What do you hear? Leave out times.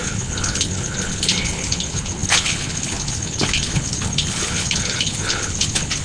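Steady background room noise with a thin high whine and a few scattered light clicks and taps.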